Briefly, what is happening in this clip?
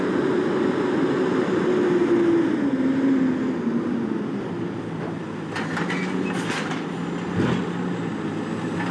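Heil Durapack 7000 automated side-loader garbage truck working its gripper arm.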